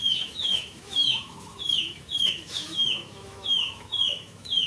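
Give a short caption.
Birds chirping.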